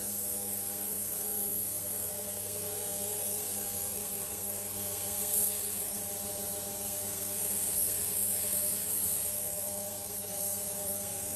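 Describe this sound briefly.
A small gravity-feed spray gun hissing steadily as it lays the first colour coat of blue paint, over a steady motor hum.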